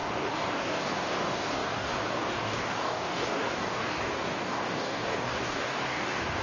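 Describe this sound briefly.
Moderate rain falling steadily, a constant hiss with individual drops ticking on nearby surfaces.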